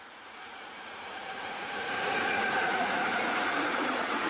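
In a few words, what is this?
train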